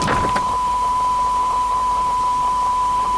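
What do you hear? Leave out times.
Steady single-pitched test tone over a low hiss from the Binatone Route 66 CB radio's loudspeaker: the receiver demodulating the signal generator's tone-modulated test signal at a weak level of about 0.47 microvolts during a 12 dB SINAD sensitivity check.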